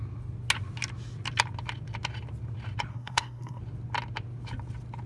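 Irregular sharp metallic clicks and taps, about twenty of them, as the oil filter adapter and its centre bolt are handled and threaded in by hand on the engine block's filter mount, over a steady low hum.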